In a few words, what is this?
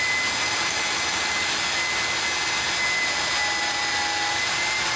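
cordless drill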